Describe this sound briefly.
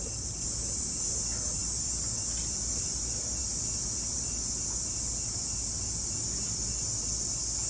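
Steady high-pitched chorus of insects, with a few faint clicks and taps scattered through it.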